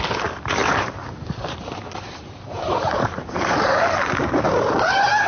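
Tent's mesh door zipper being drawn open: a long zip through the second half, its pitch rising and falling.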